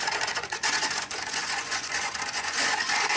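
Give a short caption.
Micro servos of an E-flite Hyper Taxi's AS3X three-axis stabilizer whirring with a rapid, uneven ticking as they hunt: the gyro system making constant small corrections to the control surfaces.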